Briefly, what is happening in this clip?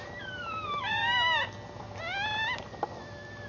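Newborn Cairn terrier puppy crying.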